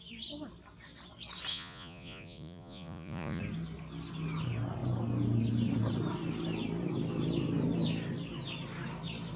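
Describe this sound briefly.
Small birds chirping continuously in the background.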